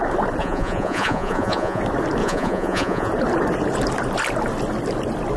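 Steady, soft watery wash of underwater ambience, with two sharp clicks: a light one near one and a half seconds in and a louder one about four and a half seconds in.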